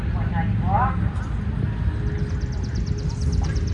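A horse cantering on sand arena footing, its hoofbeats mixed with a steady low outdoor rumble. Faint voices come in the first second, and a fast, faint, high ticking trill follows in the second half.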